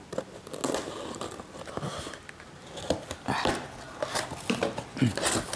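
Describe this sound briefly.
A utility knife slitting the packing tape on a cardboard box, with scattered clicks and scrapes of the blade and the rustle of the cardboard as the flaps are opened.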